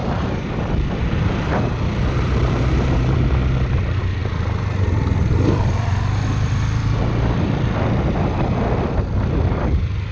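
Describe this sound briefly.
Suzuki GZ250 single-cylinder motorcycle engine running while ridden through a low-speed corner, under a steady rush of wind noise on the bike-mounted camera.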